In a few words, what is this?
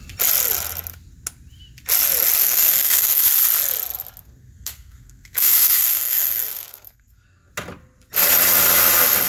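electric ratchet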